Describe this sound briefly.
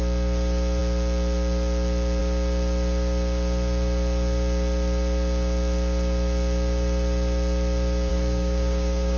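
Steady, unchanging electrical mains hum, low and buzzy, with no other sound standing out.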